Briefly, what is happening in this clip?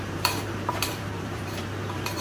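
Wooden pestle pounding in a terracotta mortar while a metal spoon turns the contents, giving irregular sharp knocks and clinks.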